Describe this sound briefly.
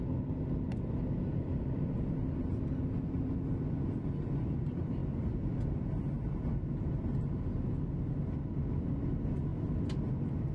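Cabin noise inside a Boeing 737 MAX descending on approach: the steady rush of airflow and drone of its CFM LEAP-1B turbofan engines, with a faint steady hum.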